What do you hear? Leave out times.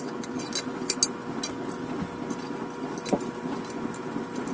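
Light metal clicks and clinks as a metal EGR tube is handled and fitted into an intake manifold half.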